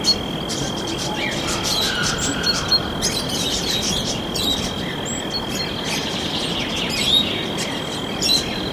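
Savanna ambience: birds chirping in short calls over a steady high-pitched insect drone and a low background hiss.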